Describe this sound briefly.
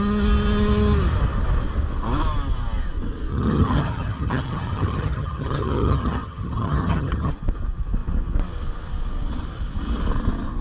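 Yamaha motocross bike's engine running hard under racing load, its revs rising and falling with throttle and gear changes, with frequent knocks and rattles from the bike over rough ground.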